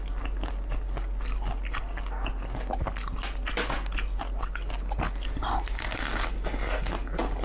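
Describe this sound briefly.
Close-miked ASMR biting and chewing of a frozen blue bottle-shaped treat, a dense run of small sharp crunches and crackles as pieces break off and are chewed.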